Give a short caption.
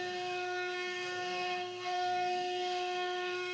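Water-cooled CNC router spindle running at speed with a steady high whine.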